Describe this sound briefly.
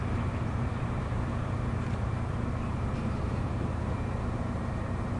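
Steady low machinery hum, typical of a diesel engine or generator running.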